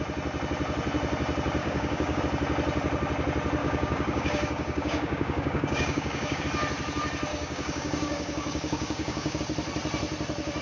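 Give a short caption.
An engine-driven homemade circular sawmill running steadily while its blade rips a coconut-wood log lengthwise into beams.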